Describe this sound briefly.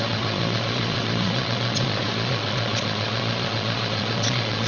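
Steady machine hum and hiss from a running room appliance.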